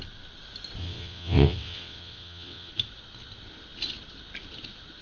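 Handling noise from unscrewing the metal housing of an x-ray tube head by hand: a soft thump about one and a half seconds in, then a few light, scattered clicks.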